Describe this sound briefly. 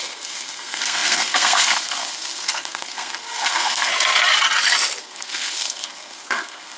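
Food frying and sizzling in a pan while it is stirred.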